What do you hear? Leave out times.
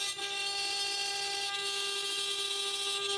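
Desktop CNC router spindle running with a steady high whine as an end mill machines around a cast brass hexagonal part, with the hiss of the cut beneath it.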